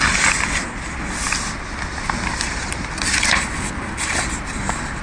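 Paper rustling as a hardback picture book's page is turned and pressed flat, followed by a single sharp click about three and a half seconds in.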